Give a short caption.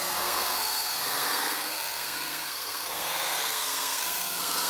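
Nail-punctured lithium-ion cell venting in a vise, a steady hiss of escaping gas and smoke that swells and eases a few times. The cell is in thermal runaway: very hot from being shorted out through the nail.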